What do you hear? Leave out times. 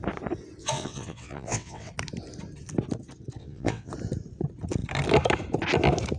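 Close handling noise: irregular clicks, knocks and rubbing as small parts and the phone are moved about by hand right at the microphone.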